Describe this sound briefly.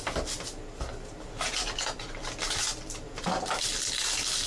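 Trading cards and plastic card sleeves and holders being handled on a tabletop: shuffling and rustling, with several sharp clicks and taps and a longer rustle late on.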